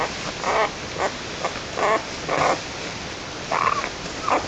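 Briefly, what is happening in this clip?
Week-old puppies whimpering and grunting: about a dozen short, quiet cries scattered through.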